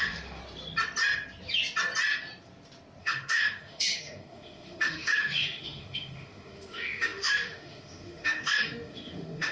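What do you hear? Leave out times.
Small dabbling ducks calling: a long series of short, harsh calls, often two in quick succession, over a faint low hum.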